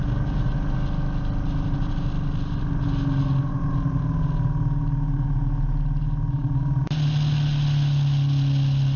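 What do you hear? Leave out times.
Motorcycle engine running steadily at road speed, with wind and road noise over the microphone.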